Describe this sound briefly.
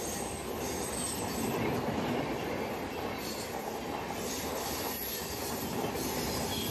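Passing coaches of the Howrah–Bikaner Superfast Express going by at speed: a steady, loud noise of wheels running on the rails.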